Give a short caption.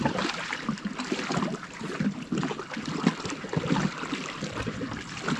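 Small waves lapping and splashing irregularly against a rocky lakeshore.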